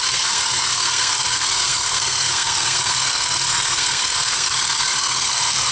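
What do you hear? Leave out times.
Hydraulic press pump running steadily while the ram slowly crushes two paint cans.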